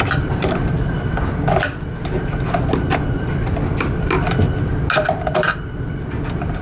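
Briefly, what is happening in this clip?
Irregular small clicks and taps of a screwdriver working screws out of a hoverboard's plastic shell.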